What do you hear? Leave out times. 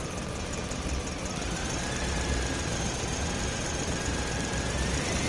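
A motor running with a low rumble.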